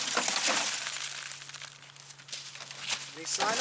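A CRT monitor being tilted and set back down on a plastic tarp strewn with broken glass: a few sharp clicks and crunches of glass and plastic in the first second, then quieter rustling. A voice comes in near the end.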